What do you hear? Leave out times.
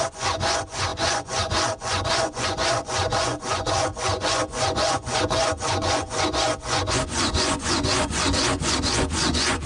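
Silky KatanaBoy Japanese pull-stroke folding saw cutting through a log, with fast, even back-and-forth strokes.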